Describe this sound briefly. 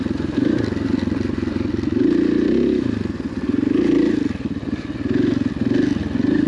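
Dirt bike engine running under way on a trail, its revs rising and falling again and again with the throttle.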